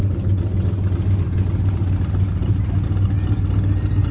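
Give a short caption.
1969 Chevelle SS's 454 big-block V8 idling steadily, a low, even rumble with no revving.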